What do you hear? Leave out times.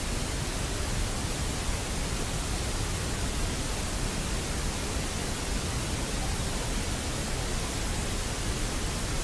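Loud, steady hiss that covers the whole range evenly and never changes: the webcam's microphone noise or static, with no distinct event standing out.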